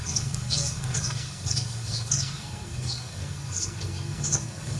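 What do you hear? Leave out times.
Small birds chirping.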